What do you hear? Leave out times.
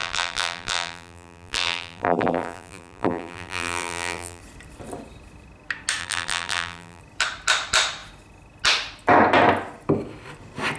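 Wooden hand plane planing the edge of a hardwood board: a series of push strokes, each a short hissing swish as a shaving comes off.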